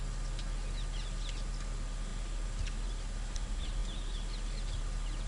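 Small birds chirping in short, scattered calls, busiest in the second half, over a steady low rumble of open-country ambience.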